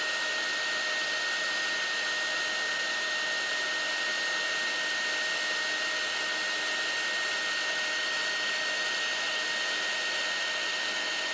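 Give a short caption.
Heat gun running steadily to reflow solder on a circuit board: a noisy hiss of blown air with a steady high whine from its fan.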